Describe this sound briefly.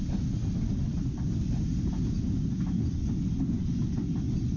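Passenger train running along the line, heard at an open carriage window: a steady low rumble of wheels on rails with scattered faint clicks.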